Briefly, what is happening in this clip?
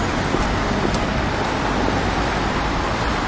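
City street traffic: motor vehicles' engines and tyres rumbling past.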